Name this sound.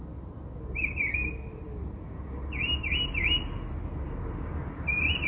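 bird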